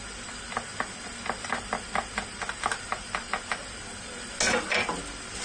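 A plastic spoon stirring minced meat, tomatoes and garlic in a cooking pot, knocking lightly against the pot about three times a second, then two louder knocks about four and a half seconds in.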